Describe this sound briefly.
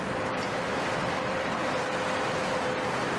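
Large hydraulic excavators' diesel engines and hydraulics running steadily, a constant machine noise with a steady whine held over it.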